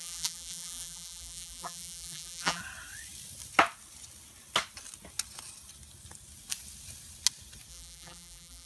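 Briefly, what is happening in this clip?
Gammon steaks sizzling on a wire grill rack over campfire embers, a steady hiss.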